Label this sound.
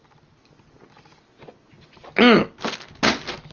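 voice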